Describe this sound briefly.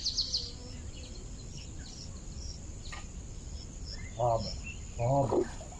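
Lakeside wildlife ambience: a steady high insect drone.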